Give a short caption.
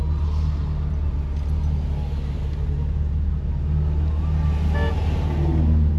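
Steady low engine and road rumble inside a car in slow traffic.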